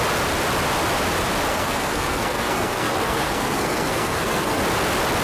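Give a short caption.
Wind rushing over the onboard camera of an F-27 Evolution RC flying wing in flight: a loud, steady hiss with no distinct motor tone.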